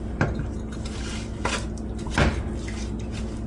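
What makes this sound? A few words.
stirring spoon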